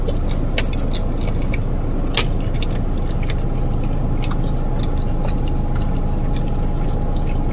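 A person chewing a mouthful of burrito, small soft clicks from the mouth, with a couple of sharper clicks about a half and two seconds in. A steady low hum runs underneath.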